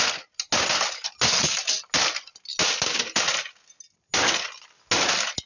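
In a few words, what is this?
hammer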